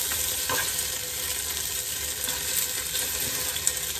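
Chunks of beef sizzling steadily as they brown in a hot stockpot, with tongs stirring them; a brief click about a second in.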